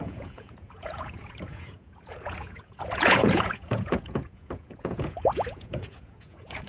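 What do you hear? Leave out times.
Irregular rustling, clicking and knocking as fishing line is handled and paid out by hand aboard a small wooden boat.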